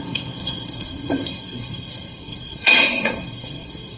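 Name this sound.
stirring spatula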